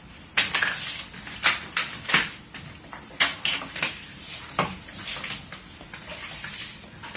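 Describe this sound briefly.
Handling sounds of self-adhesive PVC film being pressed, folded and trimmed on wood.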